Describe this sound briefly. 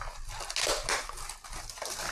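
A cardboard trading-card box being handled and opened by hand, its wrapping crinkling and tearing in a run of short crackles.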